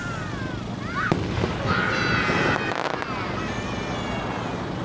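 Fireworks: a sharp bang about a second in, then a high whistling tone ending in a quick run of three or four sharp cracks about three seconds in.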